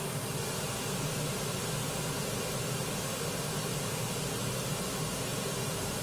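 Pink noise test signal playing steadily from the left speaker of a studio monitor pair, used to calibrate the monitor's level; it measures about 76 dB SPL at the listening position.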